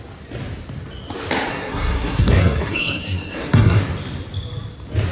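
Squash rally: the ball cracks off rackets and the court walls several times, the hardest hits about two and a half and four seconds in. Short high squeaks of court shoes on the wooden floor come around the middle.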